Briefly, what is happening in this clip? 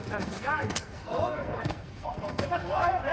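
Cornermen shouting instructions during a kickboxing fight, with sharp thuds and slaps of kicks and punches landing several times.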